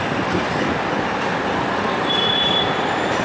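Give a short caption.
Airbus A320 jet engines on final approach.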